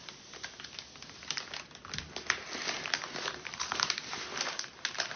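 Clear plastic protective film on a diamond painting canvas crinkling under hands pressing and smoothing it: quiet, irregular crackles.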